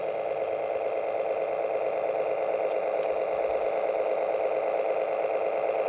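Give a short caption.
Radio-controlled model construction machinery running.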